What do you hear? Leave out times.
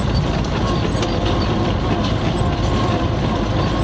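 MTZ-80 tractor's four-cylinder diesel engine running steadily under load as it pulls two loaded grain trailers, heard from inside the cab, with constant rattling of the cab and its fittings as it bumps along.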